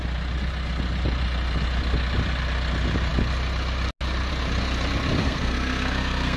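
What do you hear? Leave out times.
Farm tractor's diesel engine running steadily close by as it pulls a trailer loaded with chopped corn silage.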